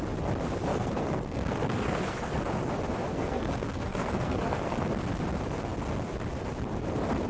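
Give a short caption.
Wind rushing over the microphone from an open window of a moving passenger train, mixed with the train's running noise on the track; a loud, steady rush with no break.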